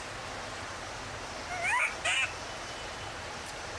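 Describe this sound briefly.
Infant long-tailed macaque crying.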